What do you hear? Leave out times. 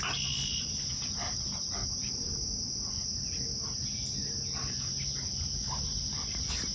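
A steady, high-pitched chorus of crickets runs throughout, with a few soft scuffles.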